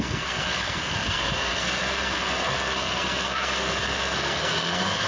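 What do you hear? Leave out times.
Fendt tractor's diesel engine running steadily as it pulls a forage wagon up onto a silage clamp.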